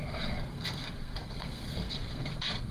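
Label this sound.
knock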